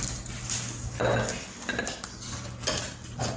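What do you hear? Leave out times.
Eating utensils clinking and knocking against dishes at a meal: a run of irregular light clicks.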